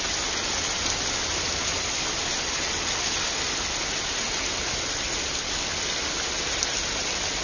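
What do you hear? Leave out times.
Steady rain: an even hiss with occasional faint ticks.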